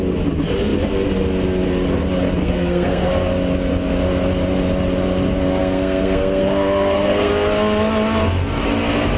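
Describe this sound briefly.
Racing car engine heard from inside the cabin at speed.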